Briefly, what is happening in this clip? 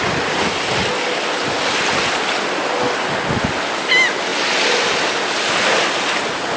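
Small sea waves washing onto a sandy beach in repeated swells.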